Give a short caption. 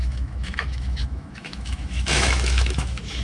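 Scattered sharp clicks and knocks of hand tools and small metal parts being handled.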